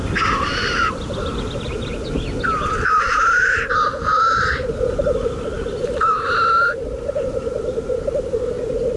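Black grouse lek: a steady, distant bubbling chorus of displaying cocks. Four loud, harsh bird calls, each about half a second to a second long, sound over it.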